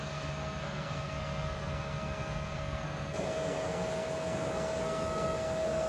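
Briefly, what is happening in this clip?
Case IH 150 tractor running under load while pulling a maize seed drill.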